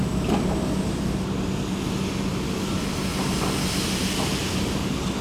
Industrial soundscape near the Thy-Marcinelle wire-drawing plant, a worker moving an enormous overhead crane, and charging rolls of steel into an empty boat.
Charleroi, Belgium